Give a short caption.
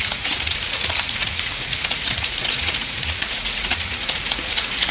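Light rain falling steadily, with many close drops ticking.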